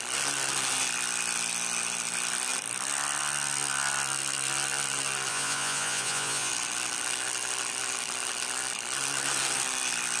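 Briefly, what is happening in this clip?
Small electric motor spinning a miniature metal disc blade.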